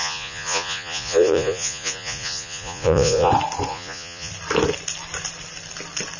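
Sliced onions and curry leaves frying in a little oil in a steel pot: a faint steady sizzle with scattered small crackles. A few short louder sounds break in, the loudest about three seconds in.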